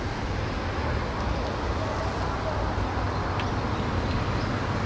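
Steady outdoor background noise: a low rumble with a hiss over it, and a faint click about three and a half seconds in.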